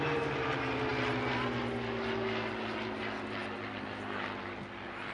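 A three-ship formation of WWII V-12 piston fighters (Packard Merlin P-51 Mustang, Allison P-40 Warhawk and Rolls-Royce Merlin Spitfire) flying past. Their combined engine note falls steadily in pitch and then levels off, slowly fading as they move away.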